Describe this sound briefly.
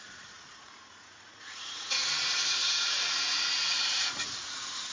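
Hammer driving nails into wooden boards.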